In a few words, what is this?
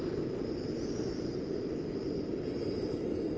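gas stove burner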